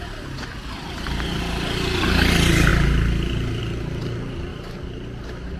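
A motorcycle passes close by. Its engine grows louder for about two seconds, is loudest about halfway through, then fades as it moves away.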